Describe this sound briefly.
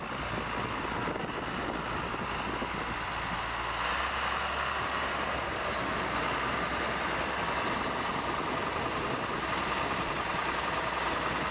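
A John Deere 4455 tractor's six-cylinder turbo diesel engine running steadily as the tractor drives, with a steady high whine over the engine note.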